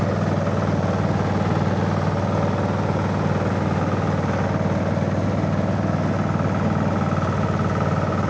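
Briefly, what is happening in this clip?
Mini combine harvester running steadily while harvesting rice: a constant engine hum with a steady higher whine above it.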